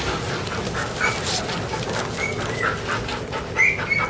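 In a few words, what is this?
puppy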